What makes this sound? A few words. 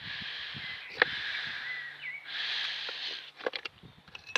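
breathing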